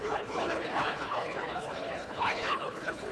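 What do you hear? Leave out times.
Chatter of many passersby talking at once on a busy street, with no single voice standing out.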